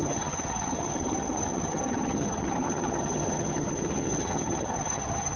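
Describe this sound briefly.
Helicopter hovering low, its rotor noise carrying a steady high-pitched turbine whine.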